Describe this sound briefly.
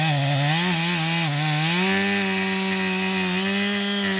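Chainsaw running at high throttle and cutting Hovenia dulcis wood.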